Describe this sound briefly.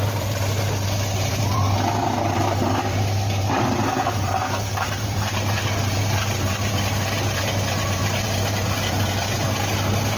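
Steady low electrical hum from a plastic bottle recycling machine with a built-in shredder, running unchanged throughout, with faint voices in the background.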